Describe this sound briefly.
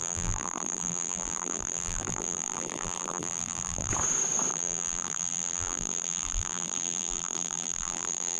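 A steady, high-pitched insect drone from the summer woods, with irregular footsteps and rustling as someone pushes through leaves and brush.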